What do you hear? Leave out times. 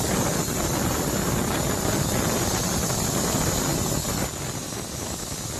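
Pressure cooker whistle going off.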